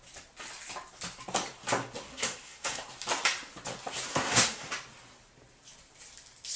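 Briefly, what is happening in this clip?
Foil-wrapped hockey card packs and their cardboard box being handled: irregular crinkling, rustling and crackling of wrappers.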